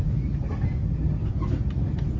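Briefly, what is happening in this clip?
Passenger train running at speed, heard from inside the carriage as a steady low rumble.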